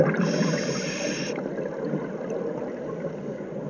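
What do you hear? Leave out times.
Scuba regulator breathing underwater.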